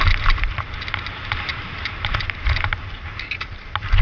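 Skis running fast through deep powder snow, a steady rushing hiss with wind buffeting the helmet camera's microphone. Scattered clicks and knocks, one sharp knock near the end.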